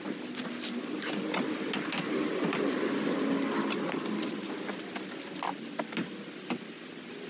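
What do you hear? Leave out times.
Footsteps in rubber boots on dry fallen leaves and twigs: scattered crunches and clicks.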